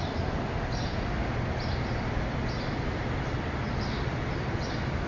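A bird chirping over and over, short high chirps about once or twice a second, some in quick pairs, over a steady low city hum.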